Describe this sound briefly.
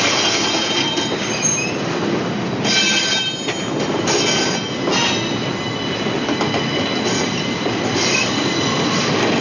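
Intermodal freight train's well cars rolling past: a steady rumble of wheels on rail, laced with high-pitched wheel squeal that comes and goes.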